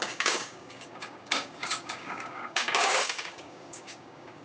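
Sharp metal clicks and clacks of an AR-15 magazine being handled and pulled from a Remington 700 rifle, then a longer clatter about two and a half seconds in as it is set down on the wooden workbench, with a few smaller clicks after.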